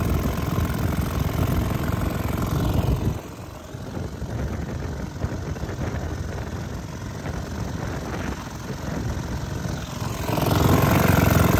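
1925 Caille Pennant Lightweight Twin outboard, a small two-cylinder two-stroke of about 2¾ horsepower, running steadily under way with its variable-pitch propeller in forward high gear. About three seconds in it drops to a quieter, more distant sound, then comes back up loud near the end.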